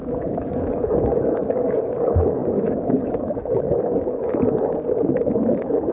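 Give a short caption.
Steady rush of water noise picked up by a submerged camera.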